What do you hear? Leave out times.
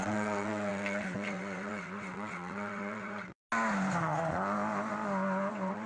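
Lada saloon rally cars driven flat out, engines held at high revs with brief dips in pitch as the drivers lift and shift, with some tyre squeal. The sound is chopped into several pieces by short dropouts to silence.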